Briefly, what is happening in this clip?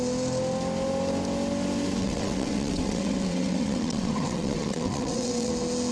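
Nissan 350Z's 3.5-litre V6 heard from inside the cabin under hard acceleration.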